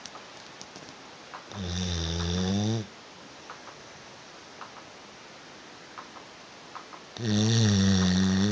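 A sleeping dog snoring: two long snores about five seconds apart, each low in pitch, dipping and then rising again towards its end.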